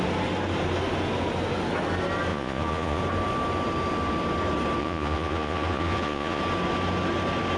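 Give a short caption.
Steady low drone of a boat's diesel engine over a broad hiss.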